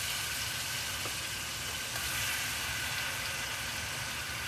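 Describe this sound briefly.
Raw chicken pieces frying in hot vegetable oil and curry powder in a pot, a steady sizzle with a few sharp clicks of metal tongs against the pot.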